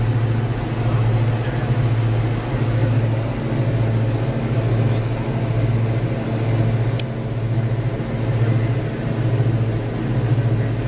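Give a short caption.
Diamond DA42 Twin Star's two diesel engines and propellers droning steadily in cruise, heard inside the cabin.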